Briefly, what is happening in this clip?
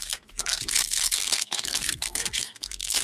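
Foil wrapper of a 2017-18 Ascension basketball card pack crinkling and tearing as it is ripped open by hand, a dense run of crackles.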